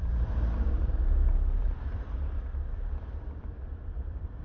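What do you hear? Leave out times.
Road noise from inside a moving car: a steady low rumble of engine and tyres.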